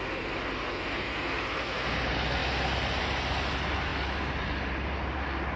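Wind blowing across the microphone: a steady rushing noise, with a low rumble of buffeting that comes in about one and a half seconds in and stays.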